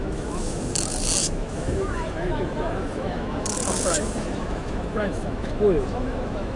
Magnet stone sellers. Piazza della Rotonda/Via del Seminario. Rom - Magnet stone sellers. Rom
Magnet stone sellers while they throw magnet stones in the air.
Rome, Italy, 6 May 2012